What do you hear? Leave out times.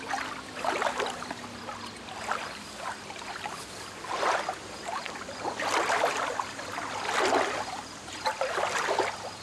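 Stream water trickling.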